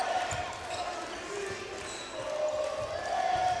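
A basketball being dribbled on a hardwood court, a few low bounces, under the steady noise of an arena crowd.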